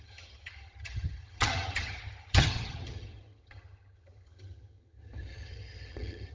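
A door being shut: a run of knocks and thuds, the loudest about two and a half seconds in. A faint steady tone sets in about five seconds in.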